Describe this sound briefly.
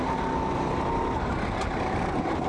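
Go-kart engine running under load during a lap.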